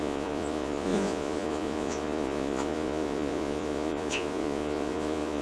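A steady electrical buzzing hum from a running appliance, with a few faint clicks over it.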